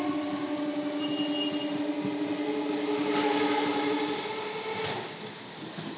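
Electric multiple-unit local train running along the rails, a rumbling clatter with a steady electric hum that stops about two-thirds of the way through. There is a sharp click soon after, and the whole sound fades away toward the end.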